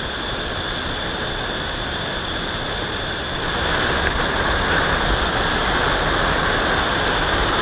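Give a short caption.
Waterfall with only a modest flow of water, falling from a cliff into a pool: a steady rush of water.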